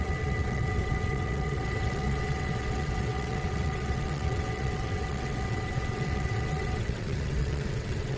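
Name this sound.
level crossing bell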